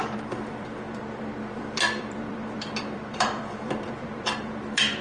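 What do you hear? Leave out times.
Sharp metal-on-metal clicks and taps at uneven intervals, some in small clusters, from a nut and hand wrench being worked onto the exhaust midpipe's bolts by hand, over a steady low hum.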